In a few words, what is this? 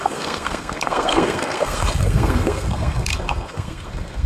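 creek water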